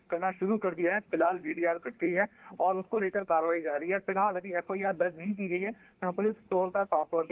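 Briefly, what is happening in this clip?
A man's voice speaking without pause over a telephone line, narrow and thin-sounding with the high end cut off.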